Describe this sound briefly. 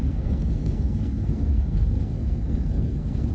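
Steady low rumble of a vehicle in motion, its engine and road noise, with wind buffeting the microphone.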